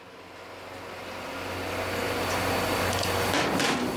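A steady low rumble of background machine or traffic-like noise that swells over the first couple of seconds and then holds, with a few faint clicks near the end.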